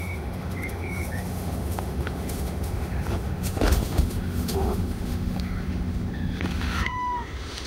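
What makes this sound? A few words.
cat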